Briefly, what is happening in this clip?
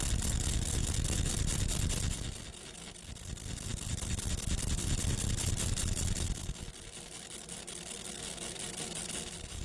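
Laser engraver's galvo scanning head buzzing as it marks a copper coin.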